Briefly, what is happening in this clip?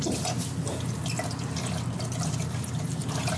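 Water running from a tap into a sink, with small clinks and splashes, over a steady low hum.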